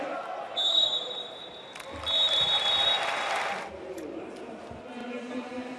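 Stadium crowd noise with two long, high blasts of a referee's whistle, the first about half a second in and the second just after one and a half seconds in.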